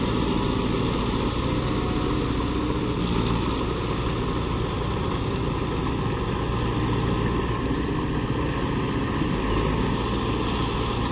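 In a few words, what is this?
tractor engine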